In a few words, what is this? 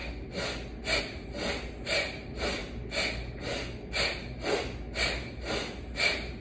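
breathing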